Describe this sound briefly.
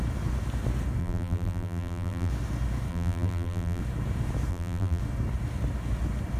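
Steady low drone of a passenger ferry's engine heard on board, with a wash of wind and water noise over it.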